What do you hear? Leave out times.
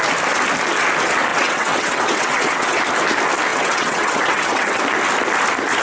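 Audience applauding, a dense, steady run of many hands clapping.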